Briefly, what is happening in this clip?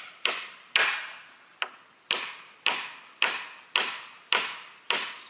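Chopping wood with a blade (axe or machete).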